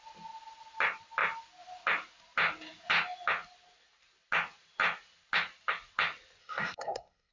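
Kitchen knife chopping pieces of fresh coconut on a wooden cutting board: about a dozen sharp strikes at an uneven pace of roughly two a second, with a short pause near the middle.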